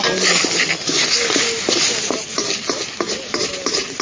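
A long wooden spatula stirs and scrapes fried potatoes and egg in a steel wok over a wood fire. Sharp knocks of the spatula on the pan come again and again over the sizzle of the frying.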